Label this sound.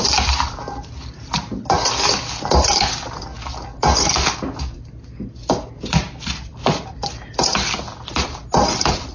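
utensil and bowl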